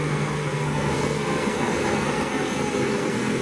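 Big-rig semi tractor's diesel engine running loud at full load while pulling a weight-transfer sled. The engine note is steady, then drops slightly in pitch about halfway through and again near the end as the sled pulls it down.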